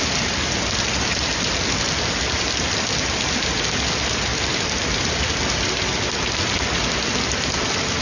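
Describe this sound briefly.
Steady heavy rain falling on a street, lawn and parked cars, an even hiss flecked with the ticks of drops hitting close by.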